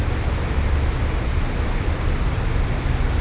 國防里, Hualien City - Environmental sounds
Aircraft flying through, Traffic Sound, Environmental sounds
Please turn up the volume
Binaural recordings, Zoom H4n+ Soundman OKM II
Hualien County, Taiwan, February 2014